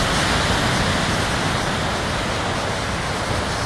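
Steady rushing hiss of small ocean waves washing onto a sandy beach.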